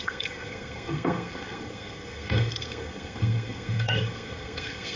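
Juice poured from a glass into a clear plastic blender jar: faint liquid sounds with a few drips and light clicks, the sharpest about two and a half seconds in.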